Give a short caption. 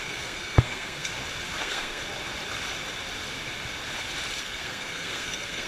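Water sloshing and splashing as people wade through a shallow stream inside a cave, over a steady rush of moving water.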